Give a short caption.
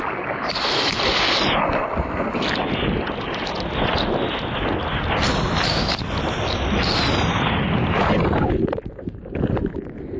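Breaking whitewater rushing and splashing around a camera held at the waterline.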